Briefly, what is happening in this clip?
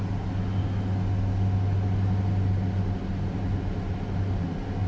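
Toyota Century's 5V-EU 4.0-litre V8 at cold-start fast idle, heard from inside the cabin, running smoothly and steadily around 1,500 rpm while the idle slowly settles toward its warm speed.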